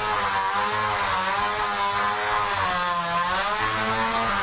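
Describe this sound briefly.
Two-stroke chainsaw engine being revved, its pitch rising and falling in waves.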